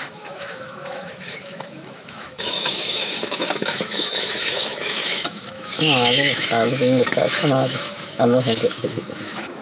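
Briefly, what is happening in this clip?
Hand-grinding of spices on a stone slab with a stone roller: rough scraping and knocking of stone on stone, with clinks and scrapes of utensils.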